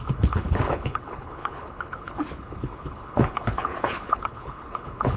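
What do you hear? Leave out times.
Maltese puppies' paws and claws clicking and pattering irregularly on a wooden floor as they scamper about and jump up, with occasional soft thumps.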